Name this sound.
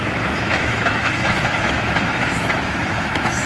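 steam train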